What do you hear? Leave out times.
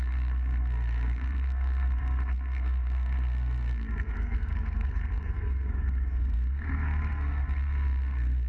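Suzuki King Quad 750 ATV's single-cylinder engine running under way, over a heavy low rumble.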